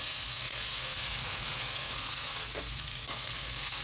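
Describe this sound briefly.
Sliced shallots, garlic and pounded dried shrimp sizzling in hot oil in a metal pan while being stir-fried with a spatula. The hiss is steady, and the spatula scrapes and knocks against the pan a few times.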